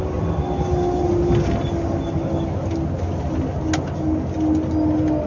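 Inside a moving Volzhanin-6270 city bus: a steady low rumble of engine and road, with a whining tone that slowly falls in pitch and breaks up in the second half, and two light clicks near the end.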